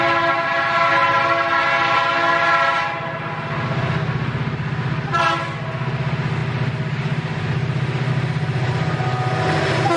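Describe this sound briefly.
Air horn of a BNSF SD40-2 (an S3LU airhorn): long blasts and one short toot.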